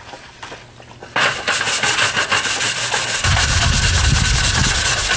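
Scrub brush scrubbing the top of a folding aluminium slat camp table in rapid back-and-forth strokes. The strokes start about a second in and stop suddenly near the end.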